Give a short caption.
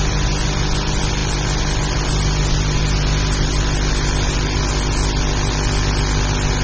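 Loud, unchanging hiss and electrical hum of a blank archive soundtrack, with no other sound in it.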